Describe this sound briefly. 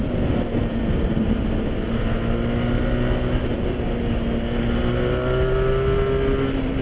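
Benelli 302R motorcycle's parallel-twin engine under way on the road, its pitch climbing and falling several times as the rider opens and eases the throttle. Heavy wind rush on the microphone runs underneath.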